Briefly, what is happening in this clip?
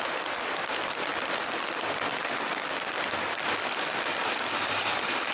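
Heavy rain falling in a steady hiss.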